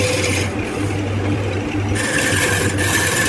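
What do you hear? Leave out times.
Wood lathe running with a steady motor hum while a tool scrapes against the spinning wooden workpiece, the rasping growing louder in several separate passes.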